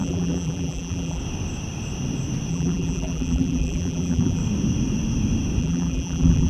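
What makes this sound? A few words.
thunder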